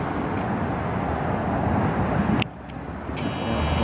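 Steady city street traffic noise, with a sharp click about two and a half seconds in after which the sound drops quieter, and a faint high whine near the end.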